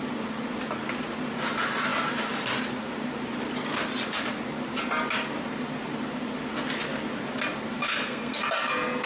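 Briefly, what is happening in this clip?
Sheet-steel pieces and hand tools clanking and scraping on a steel welding table.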